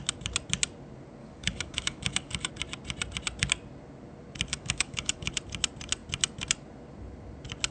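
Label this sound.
keyboard switch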